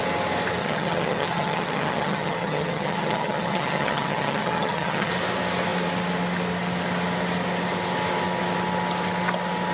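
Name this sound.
machine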